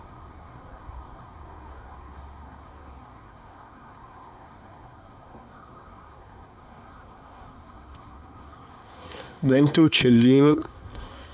Pairc Nan Craobh, Isle of Skye, Regno Unito - Wind and Birds in Skye.
Quiet morning in the Isle of Skye. The birds chirp in funny ways, the wins blows slower than the storm of the day before. Rec with Tascam DR-05.